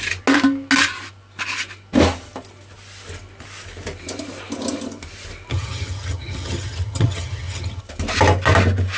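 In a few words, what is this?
sink water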